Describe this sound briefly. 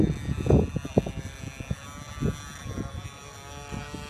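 Radio-controlled model airplane's motor whining high overhead, a steady buzzing tone that wavers slightly in pitch.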